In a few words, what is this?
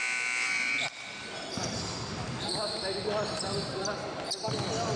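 scoreboard buzzer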